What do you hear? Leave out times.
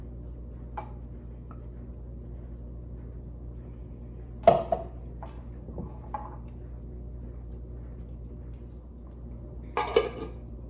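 Scattered clinks and knocks of kitchen glassware: a wooden stick scraping and tapping pesto out of a blender cup into a small glass jar, and containers set down on the stone countertop.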